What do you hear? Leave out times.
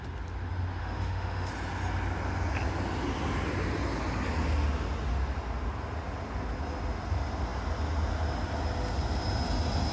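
Trolleybuses in city street traffic, with a steady rumble of tyres and road noise.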